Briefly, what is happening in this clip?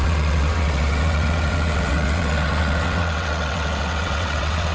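Heavy earthmoving machine's diesel engine running steadily with a deep drone.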